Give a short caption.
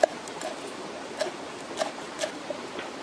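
Large knife chopping herbs on a round wooden chopping board.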